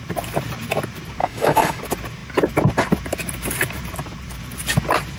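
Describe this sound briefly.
Hard plastic air-filter tray and housing parts clicking and tapping as they are slid and clipped into place.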